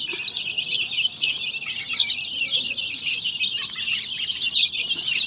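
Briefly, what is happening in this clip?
A flock of young chicks peeping continuously: many high chirps overlapping in a dense chorus.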